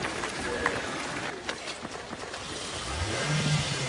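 Car engine revving up briefly near the end over general street noise.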